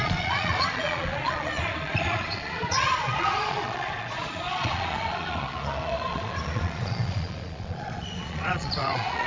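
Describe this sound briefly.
A basketball dribbled and bouncing on a hardwood gym floor during a game, with scattered impacts and indistinct voices of players and spectators echoing in the large hall.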